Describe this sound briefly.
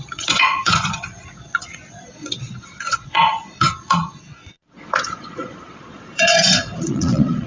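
Metal ladle clinking and scraping against the side of a metal cooking pot as it stirs a thick curry, giving a run of sharp, irregular clinks.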